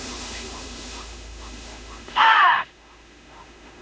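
A loud, short martial-arts shout (kiai) about two and a half seconds in, its pitch falling. Before it there is a steady hiss with faint short chirps.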